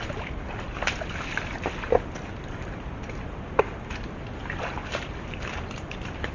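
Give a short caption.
A red deer moving and scratching in grass and leaf litter.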